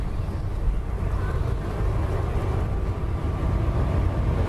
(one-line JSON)
{"title": "ESAD.CR - PIAPLACE1", "date": "2014-02-26 17:16:00", "description": "Recorded in exterior with ZoomH4, in stereo (x/y) close to air/ventilation thing. Use of headphones advised.", "latitude": "39.39", "longitude": "-9.14", "timezone": "Europe/Lisbon"}